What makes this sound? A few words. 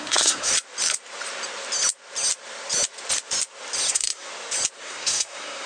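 hand tools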